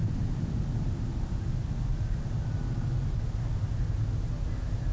Soundscapes > Nature
Dendrophone is a site-specific sound installation by Peter Batchelor located in Alice Holt Forest, Surrey, UK, that transforms local environmental data into immersive sound textures. These recordings are made directly from the installation’s multichannel output and capture both its generative soundscape and the ambient natural environment. The sounds respond in real-time to three key ecological variables: • Humidity – represented sonically by dry, crackling textures or damp, flowing ones depending on forest moisture levels. • Sunlight energy – conveyed through shifting hissing sounds, juddery when photosynthetic activity is high, smoother when it's low. • Carbon dioxide levels – expressed through breathing-like sounds: long and steady when uptake is high, shorter and erratic when it's reduced. The installation runs on a DIY multichannel system based on Raspberry Pi Zero microcomputers and low-energy amplifiers.